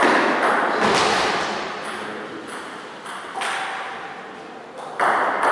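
Table tennis ball struck back and forth in a rally, sharp hits of ball on rubber bats and table about once every half second to second, each ringing on in the echo of a bare hall. The hardest hits come just after the start and about five seconds in.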